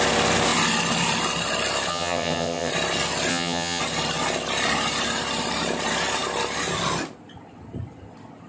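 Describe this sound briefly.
Sewing machine stitching free-motion embroidery on fabric held in a hoop, the needle running rapidly and steadily.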